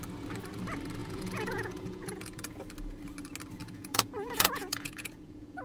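Metal hand tools and chainsaw parts clinking and rattling on a steel workbench as a chainsaw crankcase is handled, with two sharp metallic clinks, the loudest sounds, about four seconds in.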